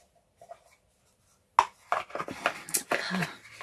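Hands handling a small cardboard gift box and its packaging: a sharp click a little under two seconds in, then about two seconds of scratchy rustling and scraping.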